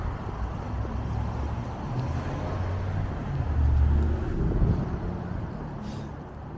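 City street traffic with wind buffeting the microphone: a steady low rumble that swells about four seconds in.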